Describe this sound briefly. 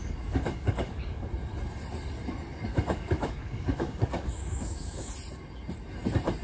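MBTA diesel commuter train passing close.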